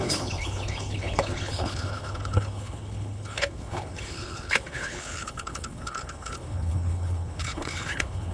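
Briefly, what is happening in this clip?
Caulk gun being worked: scattered sharp clicks from its trigger and plunger, and handling noise.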